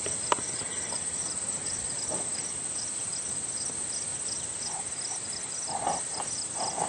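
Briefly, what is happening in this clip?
Insects chirping.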